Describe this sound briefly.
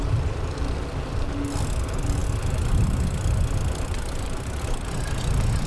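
Steady low rumble of a bicycle ride: wind buffeting the microphone over tyres rolling on pavement.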